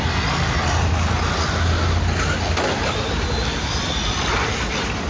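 Electric radio-controlled rally car driving on a dirt track, its motor giving a faint whine over tyre noise. A low hum stops about halfway with one sharp click.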